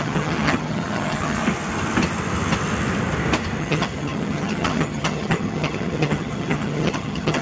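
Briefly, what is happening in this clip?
State Railway of Thailand passenger coaches rolling past close by, their steel wheels clacking over the rail joints in a continual run of sharp clicks over a steady rumble.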